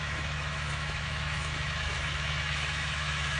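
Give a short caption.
Diesel tractor engine running steadily under load.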